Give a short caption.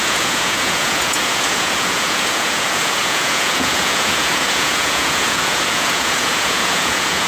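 Steady, even background hiss.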